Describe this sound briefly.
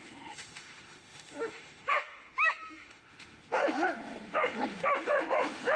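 Dog barking.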